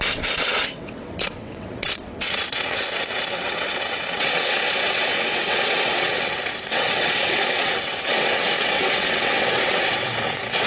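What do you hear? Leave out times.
Stick (MMA) welding arc from an inverter welder, 2.5 mm electrode at 150 A on 3 mm steel angle.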